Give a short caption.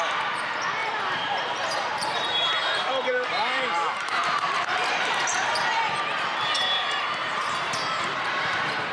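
Busy volleyball tournament hall: many voices from players and spectators across the courts, with volleyballs being struck and bouncing on the floor, echoing in the large hall.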